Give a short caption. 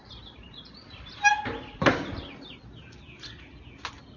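Small birds chirping steadily, broken by a few loud clanks with a short ringing tail.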